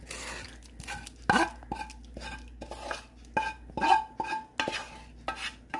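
Meat sauce being scraped out of a skillet into a plastic bowl of pasta: a run of scrapes and knocks of a utensil against the pan, several with a short ring.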